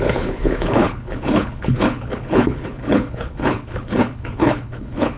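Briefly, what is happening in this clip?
A person crunching and chewing mouthfuls of dry Oreo O's cereal.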